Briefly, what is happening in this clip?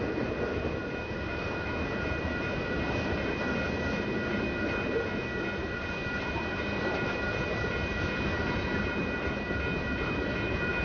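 Freight cars of a mixed freight train rolling past: a continuous, steady rumble of wheels on rail. A steady high-pitched tone rings over it throughout.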